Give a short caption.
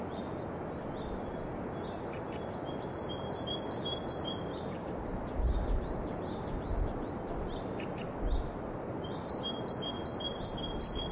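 Birdsong over a steady background hiss.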